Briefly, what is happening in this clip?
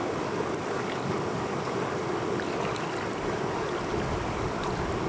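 Shallow mountain river running fast over rocks in a small rapid: a steady rush of water with small splashes, heard close at the water's surface.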